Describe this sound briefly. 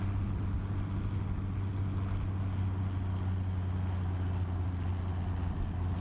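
Farm tractor's diesel engine hauling a tractor-pulling sled, running under heavy load at steady, unchanging revs with a deep drone.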